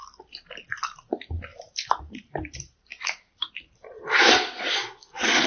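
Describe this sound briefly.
Close-miked slurping of noodles.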